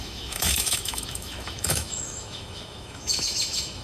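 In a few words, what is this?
birds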